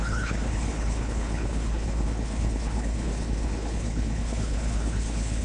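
Ferry boat's engine running steadily underway, a loud, even drone that holds its pitch.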